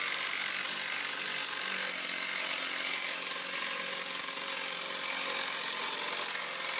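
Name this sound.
engine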